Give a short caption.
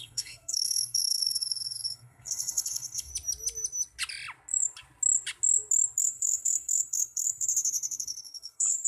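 Caged cucak keling (Asian glossy starling) singing loudly: a varied string of high whistles, chirps, buzzy trills and sweeping notes, ending in fast runs of repeated sharp notes.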